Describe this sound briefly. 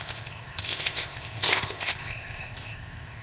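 Foil trading-card pack crinkling and tearing as it is pulled open by hand, in several short rustling spurts.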